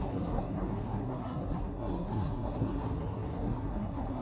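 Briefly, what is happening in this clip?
Canadian Pacific freight train of double-stacked intermodal container cars rolling across a steel trestle bridge: a steady rumble of wheels on rail with faint repeated clicking.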